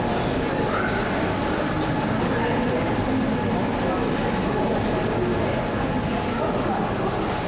Neuss, Deutschland - museums island hombroich, langen founation, exhibtion hall
Inside the Langen Foundation exhibition hall during the Otto Piene Exhibition "Light and Air" - here the ambience from the upper front hall with audience.
soundmap d - social ambiences, topographic field recordings and art spaces